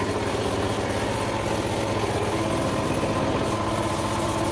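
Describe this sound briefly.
A combine harvester's engine running steadily at an even speed.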